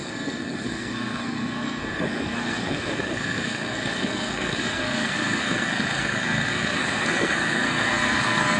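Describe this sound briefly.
A towed ATV flail mower running.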